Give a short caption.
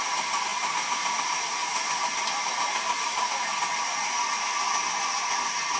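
Large sawmill band saw running with a steady whine as a log is fed through its blade.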